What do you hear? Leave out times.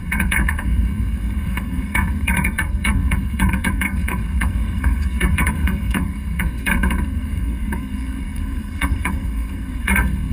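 Wind buffeting the microphone aboard a sailboat heeled under sail.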